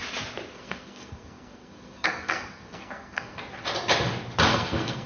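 Glass-fronted wooden display cabinet being handled: light knocks and scrapes as a clay pot on a cushion is lifted out, then a couple of sharper knocks near the end as the cabinet door is pushed shut.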